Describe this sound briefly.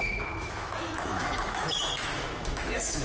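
Table tennis balls being struck, sharp clicks and short high pings off bats and table, coming in quick runs with pauses between rallies. Voices can be heard in the background.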